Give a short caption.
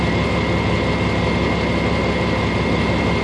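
Vehicle engine idling steadily, heard from inside the cab, with a steady high-pitched whine over the low engine hum.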